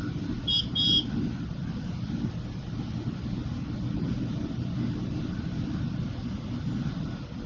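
Steady low rumble of a vehicle in motion, with two short high-pitched beeps about a second in.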